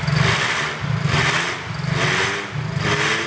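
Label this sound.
air compressor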